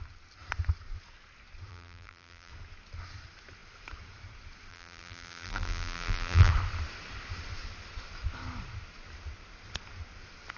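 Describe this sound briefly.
Whitewater rushing around a plastic creek kayak, with paddle blades splashing in and out of the water and low buffeting thumps on a GoPro microphone.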